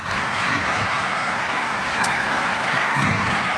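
Audience applauding steadily, the clapping rising in within the first half second.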